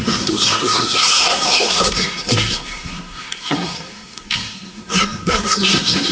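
Hand plane shaving a bamboo strip held in a steel planing form: repeated rasping strokes that take off a lot of material at the roughing-out stage. The strokes stop about three and a half seconds in, two light knocks follow, and the planing starts again a second or so later.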